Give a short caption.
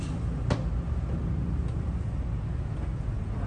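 Steady low mechanical rumble, like a vehicle engine running, with a few sharp clicks and knocks from hand work at a car's wheel arch.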